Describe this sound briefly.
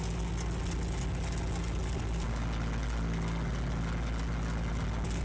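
Small farm tractor's engine running loud and steady, driving the rear rotary tiller as it churns weeds into the soil.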